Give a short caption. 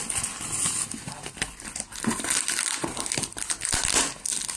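Paper and plastic packing material crinkling and rustling as it is handled and pulled apart.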